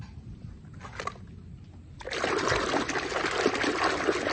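Muddy water splashing and sloshing as a hand churns and scrubs a plastic toy in a basin, starting suddenly about two seconds in. Before that, only a few faint knocks.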